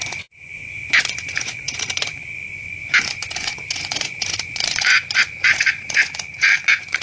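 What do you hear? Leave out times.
Kittens scuffling and pouncing on wooden floorboards: scattered knocks, scrapes and paw patters.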